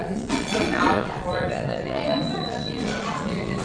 cologne, aachenerstrasse, cafe schmitz - soup and cheese cake
dinner time at metzgerei schmitz, goulash soup and cheese cake
2 March